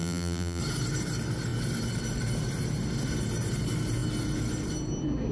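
Steady rumble and hum of a stationary EMU3000 electric multiple-unit train, with several steady high-pitched whining tones that stop abruptly about five seconds in.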